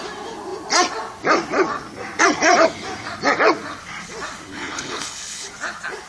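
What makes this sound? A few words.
puppy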